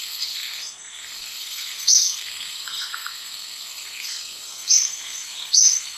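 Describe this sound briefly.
Forest ambience.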